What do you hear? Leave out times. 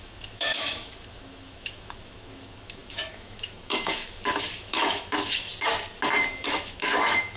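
A metal spoon stirring a tempering of mustard seeds, dal, curry leaves and dried red chilies in hot oil in a small metal kadai.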